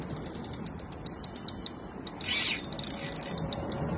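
Fishing reel clicking, several sharp ticks a second, as a hooked fish is played on a heavily bent rod; a short hissy rasp about two and a half seconds in.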